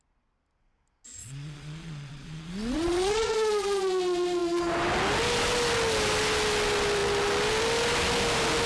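Brushless motors and propellers of an MB Epic 280 mini H-frame racing quad on a 5S battery spinning up about a second in, the pitch climbing as it lifts off. It then settles into a loud steady propeller whine under a heavy rush of air noise at full-speed flight.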